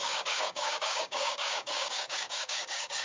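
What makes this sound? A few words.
sanding block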